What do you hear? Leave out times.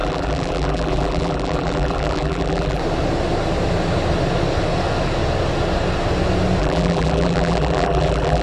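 Jet engines of a Boeing 787-9 airliner.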